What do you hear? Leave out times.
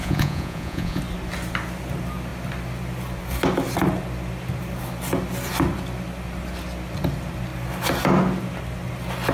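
Chef's knife slicing through peeled raw potatoes and knocking on a wooden cutting board.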